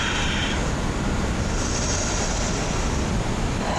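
Slow, deep breathing through the nose during a held yoga pose: a soft exhale at the start, then a softer, higher inhale in the middle. Near the end a steady drone with several pitches sets in.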